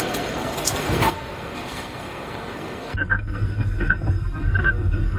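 Tractor assembly hall ambience: an even wash of machinery noise with a couple of clicks, which changes abruptly about two and a half seconds in to a steady low hum with faint repeated clicks.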